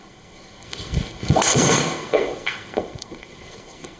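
A Cobra DarkSpeed MAX driver striking a golf ball off a tee: a faint swish of the swing, then one sharp, loud crack of impact about one and a half seconds in, followed by a few fainter knocks.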